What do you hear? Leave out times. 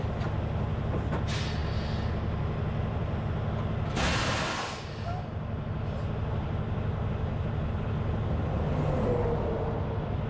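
Semi-truck diesel engine idling steadily through its chrome vertical exhaust stacks, with several short sharp hisses of air.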